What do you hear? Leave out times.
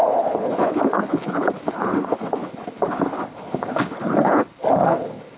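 Handling noise from a hand rubbing and knocking against a phone's microphone: irregular rustling and scraping with sharp clicks.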